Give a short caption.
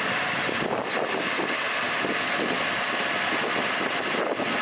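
Cummins 6.7L ISB diesel engine of a bucket truck running steadily with the PTO engaged to drive the boom hydraulics, with wind gusting on the microphone.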